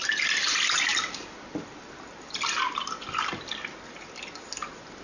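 Milk poured from a glass measuring mug into a stainless steel pot: a splashing pour lasting just over a second. After that comes a quieter, uneven trickle of milk poured from a carton into the glass mug.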